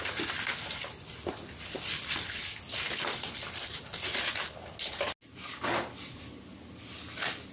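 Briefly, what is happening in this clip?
Gloved hands working chili paste into salted napa cabbage leaves and packing the halves down: faint wet squishing with a crisp crinkling and crackling of the leaves.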